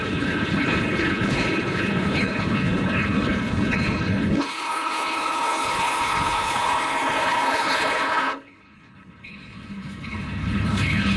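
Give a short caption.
A diesel locomotive's horn blows two long blasts.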